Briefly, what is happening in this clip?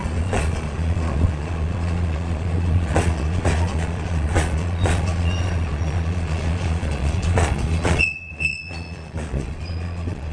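Freight train of loaded cement hopper wagons rolling past: a steady rumble of steel wheels on rail with repeated clacks as the wheelsets cross rail joints, and brief high wheel squeals.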